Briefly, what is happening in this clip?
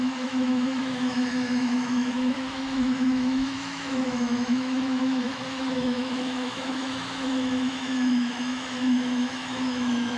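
Electric motor of concrete-working equipment running continuously with a strong steady hum that wavers slightly in pitch.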